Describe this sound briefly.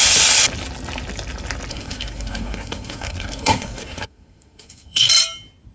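Tomato, onion and garlic sizzling in oil in a stainless steel pot, stirred with a wooden spatula that knocks against the pan a few times.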